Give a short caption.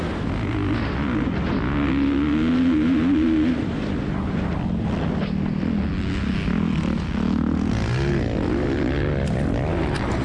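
Kawasaki off-road race dirt bike's engine at racing speed, its pitch rising and falling again and again as the rider works the throttle and gears, with wind rushing over the on-board microphone.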